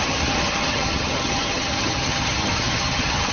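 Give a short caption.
Sawmill machinery running with a loud, steady mechanical noise as coconut trunks are sawn.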